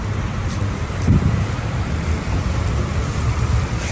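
Steady rain on wet pavement over a low, even rumble of wind and traffic, with a short low sound about a second in.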